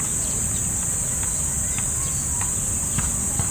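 Outdoor ambience: a steady high-pitched insect drone over a steady low rumble, with a few faint light taps.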